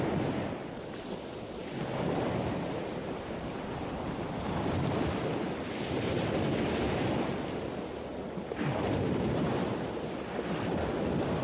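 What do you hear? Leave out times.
Ocean surf: waves washing in and breaking.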